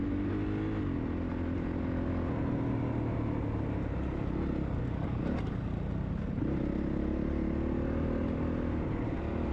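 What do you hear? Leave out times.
Honda CRF450RX dirt bike's single-cylinder four-stroke engine running under way, heard from on the bike, its pitch rising and falling as the throttle is worked over the trail.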